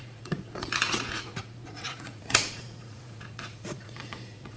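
Small clicks, scrapes and rustles of small objects being handled on a tabletop, with a brief scratchy patch about a second in and a sharp click about two and a half seconds in. A steady low hum runs underneath.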